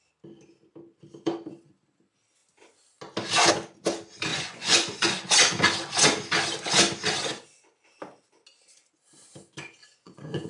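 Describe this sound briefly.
A hand tool scraping along a wooden board in quick back-and-forth strokes.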